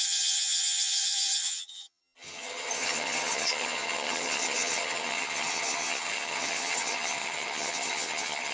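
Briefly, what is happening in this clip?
Bandsaw blade cutting through a steel angle bracket, a steady high-pitched whine.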